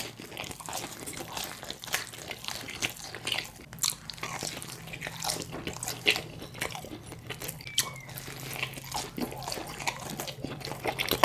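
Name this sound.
chewing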